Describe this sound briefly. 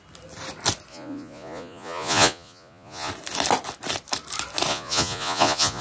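Cardboard parcel wrapped in clear packing tape being torn open by hand.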